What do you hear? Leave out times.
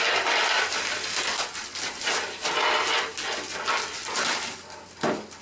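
Plastic packaging crinkling and rustling as wrapped parts are handled and unwrapped, with a few sharp knocks of hard parts being set down.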